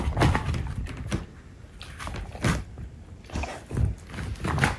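A dog gnawing a lamb bone treat: irregular crunches and clicks of teeth on bone, coming in short clusters with pauses between.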